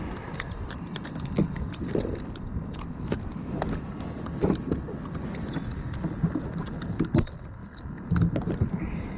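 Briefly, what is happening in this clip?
Scattered small clicks, taps and rattles of fishing tackle and gear being handled aboard a fishing kayak as fish are landed.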